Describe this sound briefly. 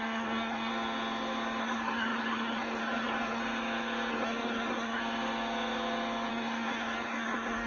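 Small two-stroke engine of a radio-controlled model helicopter running steadily at high, unchanging revs while the model hovers, a constant high-pitched drone.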